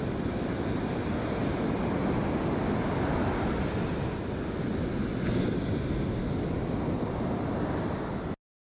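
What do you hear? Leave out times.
Ocean surf breaking on a sandy beach, a steady rush of waves with wind buffeting the microphone.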